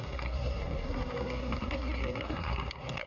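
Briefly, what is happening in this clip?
Riding noise picked up by a bicycle-mounted camera: a steady wind rumble on the microphone with road and tyre noise and a steady hum.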